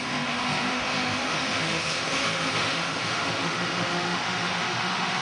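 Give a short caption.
Several racing kart engines running together in a dense, overlapping buzz.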